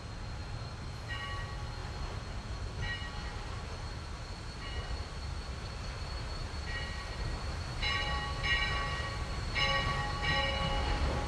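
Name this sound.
train bell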